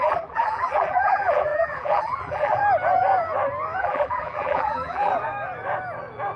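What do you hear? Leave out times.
A team of Alaskan husky sled dogs in harness barking, yipping and howling together without a break, many voices overlapping.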